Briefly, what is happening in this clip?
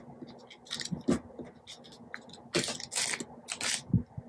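Light clicks, taps and slides of thin photocards being picked up from a table and squared into a stack.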